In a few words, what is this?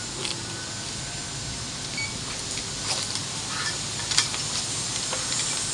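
SCBA gear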